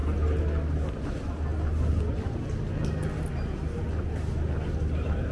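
Airport check-in hall ambience: a steady low rumble with a murmur of voices in the background.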